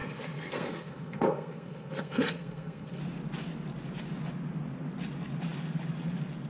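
Hard plastic weather-station parts handled on a workbench, with two sharp knocks about a second apart, then the soft crinkle of a small plastic parts bag being handled, over a steady low hum.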